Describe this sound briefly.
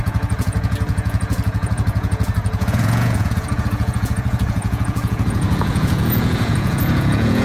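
CFMoto CF625 ATV's single-cylinder four-stroke engine running steadily at low speed.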